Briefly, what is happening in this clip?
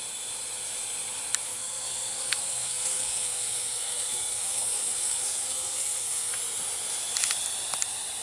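Parrot AR.Drone 2.0 quadcopter in flight: a steady whirring hiss from its four electric rotors and propellers, with a faint high whine held level.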